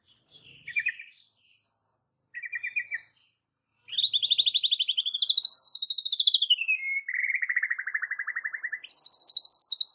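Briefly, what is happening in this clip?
White-rumped shama singing: a few short notes.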